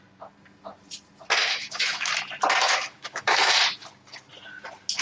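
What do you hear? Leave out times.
Clear plastic bag crinkling and rustling in irregular bursts as parts are handled inside a cardboard box, over a faint steady low hum.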